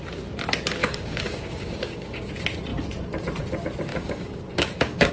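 Chocolate pudding mix being tipped into milk in a steel saucepan: a run of light clicks and taps from the packet and pan, with a cluster of sharper ones near the end.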